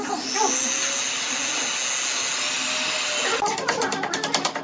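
Handheld corded electric drill running steadily with a high motor whine for about three and a half seconds, working into pine wood. It then gives way to a rapid run of clicks, about ten a second, for the last second and a half.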